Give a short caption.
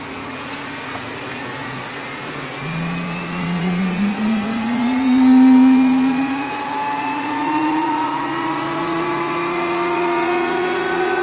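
Small electric motor on a DCC decoder tester spinning up under the decoder's default momentum.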